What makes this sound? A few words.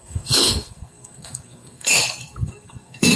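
breathing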